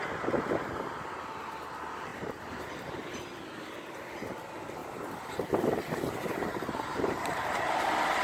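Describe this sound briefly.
A truck driving past close by.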